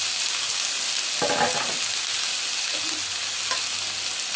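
Chopped shallots, garlic and lemongrass sizzling steadily in hot oil in a stainless steel pan as they are stirred, with a few light clicks.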